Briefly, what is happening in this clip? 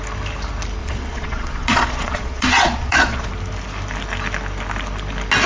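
Metal spatula scraping and clinking against a metal wok as a thick coconut-milk stew of stingray is stirred, in about seven irregular strokes with short pauses between them.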